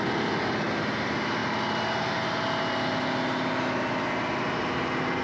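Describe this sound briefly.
Salem 1600 coal auger drill running, its engine and auger drive making a loud, steady drone.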